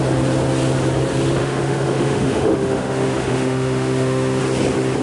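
Outboard motor of an aluminium fishing boat running steadily under way, a constant hum with wind and water rushing past. About halfway through, the hum briefly blurs into a surge of water and wind noise before settling again.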